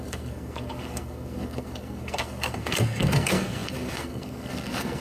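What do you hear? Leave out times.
Small clicks and rustles of a handheld phone being carried along while walking, over a steady low hum.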